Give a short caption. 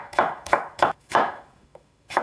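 Large chef's knife dicing cucumber on a wooden cutting board.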